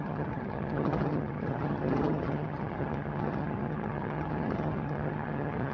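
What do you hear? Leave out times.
Motorcycle engine running at a steady speed while riding.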